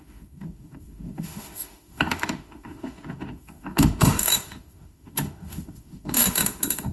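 Socket ratchet wrench tightening a bolt through a plastic mud flap: three short bursts of clicking and knocking, the loudest about four seconds in with a dull thump.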